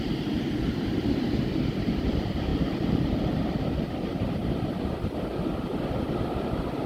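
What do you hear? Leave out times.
Ocean surf breaking and washing up a sandy beach.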